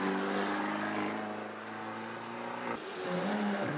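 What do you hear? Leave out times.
Car engines accelerating hard one after another, each note climbing in pitch and dropping back at the gear changes before climbing again.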